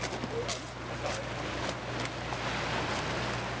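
Steady rushing noise of surf at a pebble shoreline, with scattered sharp clicks and knocks of stones and handling as a caught bluefish is unhooked on the cobbles.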